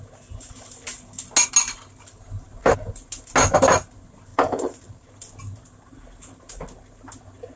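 A metal spoon clinking and knocking against a ceramic bowl and the frying pan, a handful of sharp strikes between about one and a half and five seconds in, the loudest near the middle.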